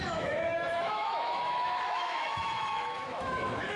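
A basketball dribbling on a hardwood gym floor under overlapping shouts and cheers from spectators and young players.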